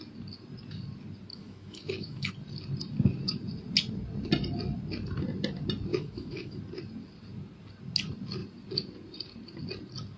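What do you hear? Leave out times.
Close-up mouth sounds of a person chewing and biting fried fish, with many short sharp clicks throughout.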